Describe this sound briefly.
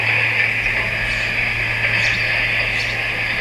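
Garden-railway model of a rack steam locomotive running slowly.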